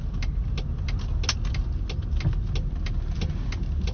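Inside a car moving slowly: a steady low engine and road rumble, with a regular ticking about three times a second.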